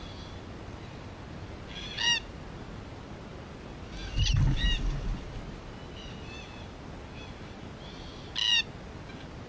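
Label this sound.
cockatoo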